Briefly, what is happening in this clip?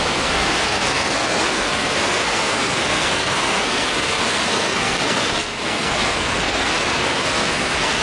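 Strong gusting wind buffeting the microphone over storm waves breaking on a lakeshore. A steady rush of noise, with a few brief lulls.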